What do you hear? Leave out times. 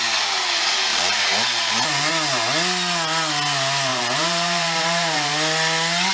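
Chainsaw cutting through a large fallen tree trunk, starting abruptly and running loud and continuous. Its pitch dips and rises again several times as it cuts.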